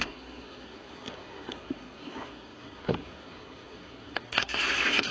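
Sheets of watercolour paper being handled on a glass tabletop: a few light, separate taps, then a dense papery rustle near the end as a sheet is moved.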